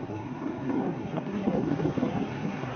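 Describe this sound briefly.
Motorcycle engine running as the bike rides along, with a few brief knocks.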